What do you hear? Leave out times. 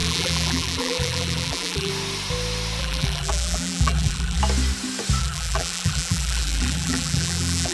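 Vegetables sizzling in a hot stainless steel pan as they are stir-fried, tossed with a wooden spatula and a wooden spoon. Occasional light clicks come from the utensils against the pan.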